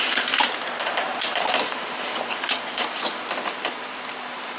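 Scattered light clicks and plastic rattles of a test light and its clip being handled and hooked onto engine-bay wiring, with most of the clicks in the first three seconds.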